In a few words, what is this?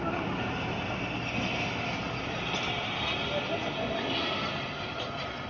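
passenger train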